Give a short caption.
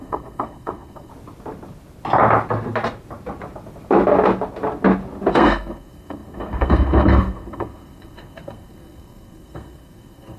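Light clicks of screwdriver work.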